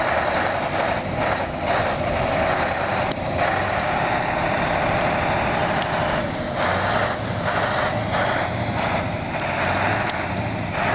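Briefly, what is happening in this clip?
Scania R620's 16-litre V8 diesel running at a steady idle.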